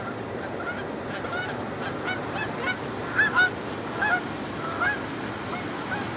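Flock of Canada geese honking repeatedly in alarm as they are flushed off a pond by a herding dog and take flight. The calls come thick and fast, loudest about three and a half seconds in, over a steady background hiss.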